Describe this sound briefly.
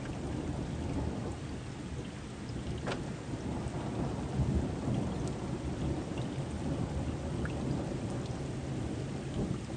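Heavy rain falling with thunder rumbling almost without pause during a severe thunderstorm.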